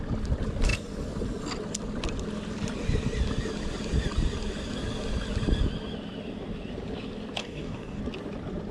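Fishing kayak under way: wind buffeting the microphone and water rushing along the hull, with a few sharp knocks about a half, one and a half and five and a half seconds in.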